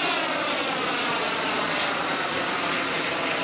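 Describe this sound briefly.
Small gas-turbine engine of a radio-controlled scale jet passing low and climbing away.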